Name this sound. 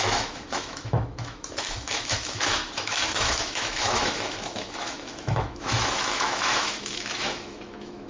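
card pack wrapper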